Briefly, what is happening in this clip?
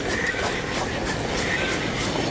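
Loaded narrow-gauge sugar-cane wagons rolling past on light track, their wheels clattering steadily over the rail joints with an on-and-off squeal, as a small steam locomotive works the train through the yard.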